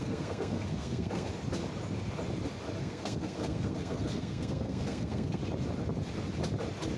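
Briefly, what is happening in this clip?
A suburban train's wheels clatter over rail joints and switches as it crosses from the through line onto a side track, heard from a carriage window.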